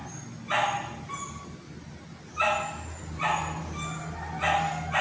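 A dog barking repeatedly: about five short barks at uneven intervals.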